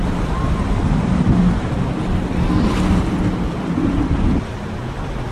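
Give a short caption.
Multiple outboard motors on center-console boats running at speed through choppy inlet water, with wind and surf.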